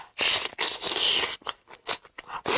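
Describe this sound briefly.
Close-miked eating of raw marinated shrimp: wet clicks and small scrapes as the shrimp are peeled.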